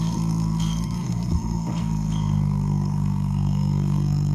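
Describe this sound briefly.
A young stallion lying in straw makes a long, steady, low groaning drone through his nose and throat, the kind of snoring grumble he makes while resting. It starts abruptly and holds one even pitch throughout.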